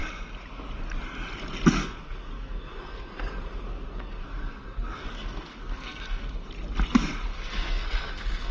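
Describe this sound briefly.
Sea water sloshing and splashing around a surfboard, heard at the waterline, with wind buffeting the microphone and a few brief splashes.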